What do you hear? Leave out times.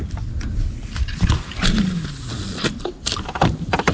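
A spinning rod and reel handled close to the microphone: scattered clicks and knocks.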